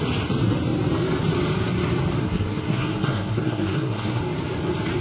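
Heavy machinery running in a ship-breaking yard, a loud, steady rumble with a few faint knocks scattered through it.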